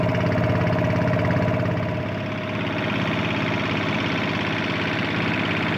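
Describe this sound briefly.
Wooden fishing boat's engine running steadily under way.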